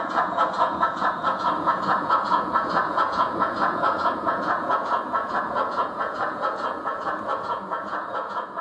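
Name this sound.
steam locomotive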